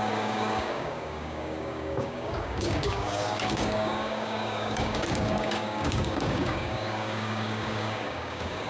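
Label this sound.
motor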